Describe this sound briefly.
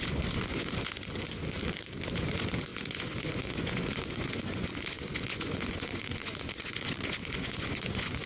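Bonfire of freshly pruned green olive branches and leaves crackling steadily in a dense, rapid patter of fine pops.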